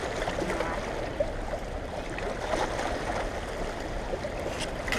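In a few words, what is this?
river water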